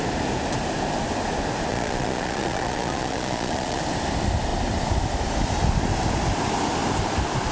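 Ocean surf breaking and washing up a sandy beach, a steady wash of noise, with wind buffeting the microphone in gusts that grow stronger about halfway through.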